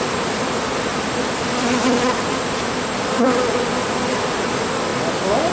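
Honeybee (Apis mellifera) swarm buzzing steadily as it settles into a hive box, with a short tap about three and a half seconds in.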